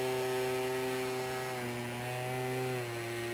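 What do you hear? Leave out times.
Motor and propeller of a small foam RC plane hovering in a prop hang, a steady buzzing whine.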